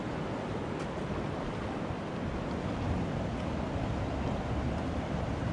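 Fast, shallow mountain river rushing steadily over rocks and riffles, heard close up from the bank.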